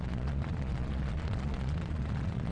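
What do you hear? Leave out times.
Wind buffeting the microphone: a steady low rumble with a faint hiss over it.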